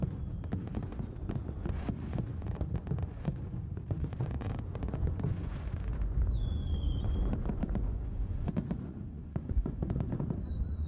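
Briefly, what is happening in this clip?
Daytime fireworks barrage, likely the finale: a dense, unbroken stream of bangs and crackling from many shells bursting at once.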